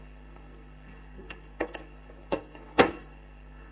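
A few sharp clicks and knocks from hands working the smoke wind-tunnel apparatus while a cylinder is being set into the flow, the last and loudest about three seconds in, over a steady low hum.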